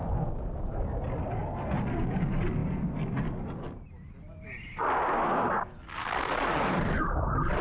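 Wind buffeting the camera microphone during a tandem paraglider flight: a constant rumble with rushing noise, which drops away for about a second halfway through, then returns as two loud gusts near the end.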